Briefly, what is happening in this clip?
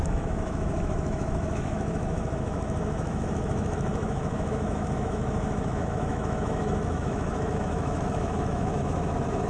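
Jabo 2AG GPS bait boat's motors running steadily, the hum growing gradually louder as the boat returns to shore under automatic return-home after losing the remote's signal.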